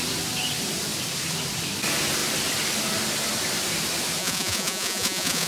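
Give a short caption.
Strong wind buffeting the microphone.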